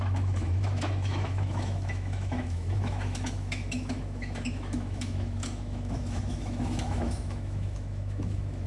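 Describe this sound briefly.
Yanmar mini excavator's engine running steadily under hydraulic load, with bricks and rubble clattering and knocking irregularly as its demolition attachment breaks and pulls down a brick wall.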